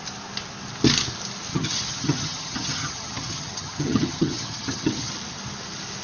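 Diced ham sizzling in a frying pan while a wooden spatula stirs it, scraping and knocking against the pan several times.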